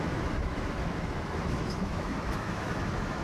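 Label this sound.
vehicle interior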